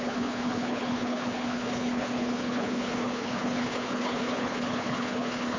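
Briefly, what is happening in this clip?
A steady machine hum with a constant low droning tone under an even hiss.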